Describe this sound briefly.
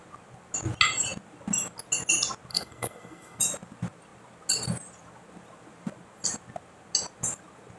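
Irregular wet clicks and smacks of a person eating stewed chicken feet by hand, sucking and chewing at the bones close to the microphone.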